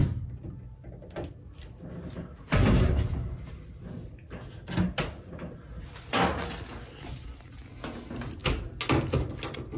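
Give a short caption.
Cordless drill-driver running in several short bursts as it backs out the screws holding the top-panel brackets of a front-load washing machine, with clicks and knocks of handling between the bursts.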